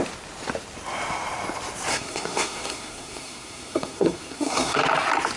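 Footsteps on a concrete floor and handling noise as a corded control box is carried and set down: a sharp knock at the start and a scatter of light clicks and knocks.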